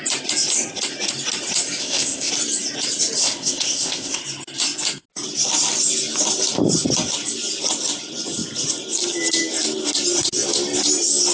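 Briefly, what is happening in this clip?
Knife dicing peeled potatoes on a plate: rapid, irregular clicks and taps of the blade against the plate as the potato is cut into small pieces.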